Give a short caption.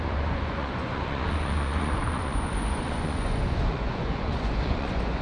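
Steady street traffic noise, a continuous rumble of passing vehicles.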